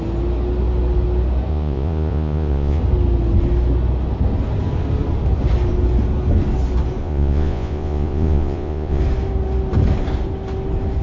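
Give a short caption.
Interior running noise of a New Flyer Xcelsior XN40 natural-gas city bus under way.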